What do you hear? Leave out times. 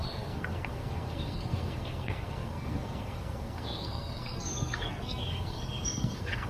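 Songbirds chirping and calling in short high notes scattered throughout, over a low steady background rumble.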